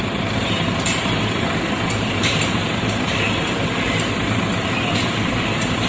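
Steady vehicle and traffic noise with a low engine hum, and a few faint clicks.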